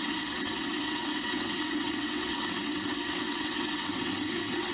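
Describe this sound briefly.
1952 Allis-Chalmers WD's four-cylinder engine running steadily under load, loud and unbroken, together with the whir of its mounted two-row corn picker working through the corn rows.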